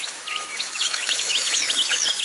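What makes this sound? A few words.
birds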